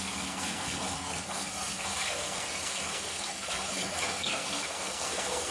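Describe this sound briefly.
Handheld shower head spraying a steady stream of water onto a dog's thick wet coat in a bathtub.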